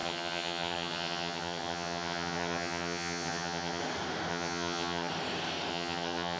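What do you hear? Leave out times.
Beech B100 King Air's twin Garrett TPE331 turboprop engines running steadily on the ground, both propellers turning.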